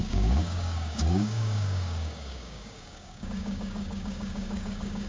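Ford Figo petrol four-cylinder engine starting up: it revs briefly and falls back, then settles into a steady, pulsing idle. It is misfiring, with cylinders one and three not firing.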